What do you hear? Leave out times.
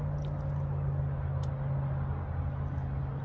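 A steady low engine hum.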